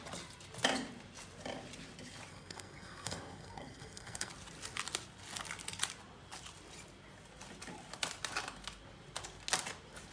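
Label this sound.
cling film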